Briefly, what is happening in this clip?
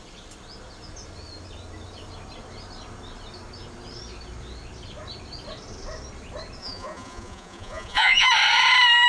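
Small birds chirping and trilling faintly in the background.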